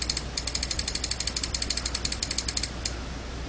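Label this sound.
computer clicks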